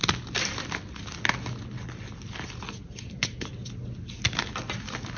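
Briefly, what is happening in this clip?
Gym chalk crushed and crumbled by hand in a tray of chalk powder: dry, grainy crunching and crackling, with irregular sharper crunches as lumps break between the fingers.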